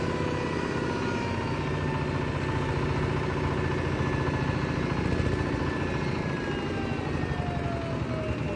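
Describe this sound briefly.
Single-cylinder horizontal diesel engine running steadily while belt-driving an FFC disk flour mill, with a whine from the spinning mill over the engine's beat.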